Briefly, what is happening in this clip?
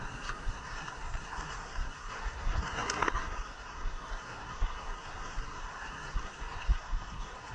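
Wind buffeting the microphone and choppy water slapping against a boat's hull, with a faint steady hum underneath.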